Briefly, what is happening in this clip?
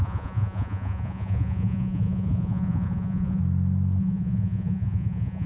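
Road traffic going by.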